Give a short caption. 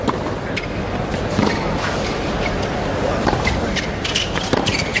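Tennis rally on a hard court.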